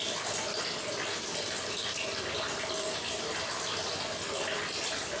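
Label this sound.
fountain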